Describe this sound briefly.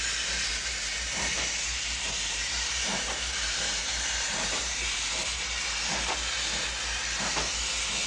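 Steam locomotive working slowly: a steady loud hiss of escaping steam.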